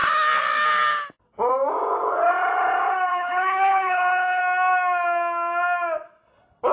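A husky howling: one long howl that rises at its start and then holds a steady pitch for about four and a half seconds. A second howl begins near the end. Before the first howl comes a loud two-second cry.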